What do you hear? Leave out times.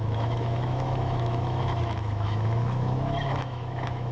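UTV engine running steadily at low speed while crawling over rock.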